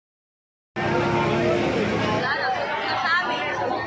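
Silence for about the first second, then a crowd of people suddenly heard talking and calling out over one another.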